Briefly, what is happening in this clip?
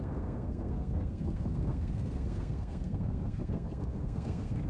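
Wind buffeting the microphone in a heavy, uneven low rumble over the wash of sea water.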